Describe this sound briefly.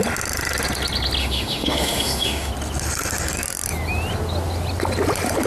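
Fishing reel's clutch (drag) ticking in short runs as a hooked fish pulls line off the spool, the clutch giving line under the fish's pull. The ticks are faint.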